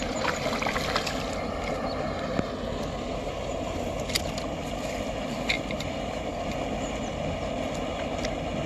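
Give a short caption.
A steady mechanical drone.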